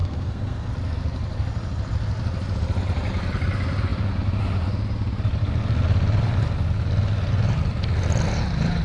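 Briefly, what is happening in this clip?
Suzuki V-Strom's V-twin engine running at low revs as the motorcycle rides through grass.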